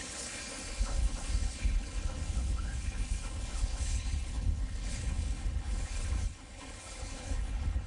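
Narrow-gauge steam tank locomotive working close by: steam hiss over a heavy low rumble that drops away about two-thirds of the way through.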